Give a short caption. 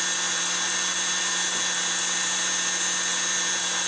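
Electric mixer running steadily, its whisk whipping egg whites into a meringue foam. It holds a constant, even motor whine.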